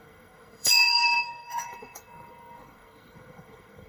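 A single bright metallic ding, like a small bell, struck about a second in and ringing out over a second or two, with a fainter tap just after.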